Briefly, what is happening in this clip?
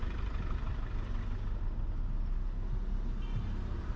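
Road traffic on a city street: cars and heavier vehicles such as buses or trucks going past, over a constant low rumble that swells and eases.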